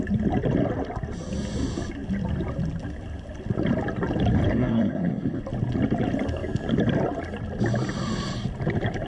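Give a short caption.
Scuba diver breathing through a regulator underwater.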